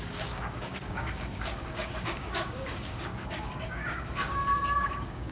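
Two dogs play-fighting, with panting and scuffling and short clicks of paws and claws on concrete. A brief, steady high tone comes about three-quarters of the way through.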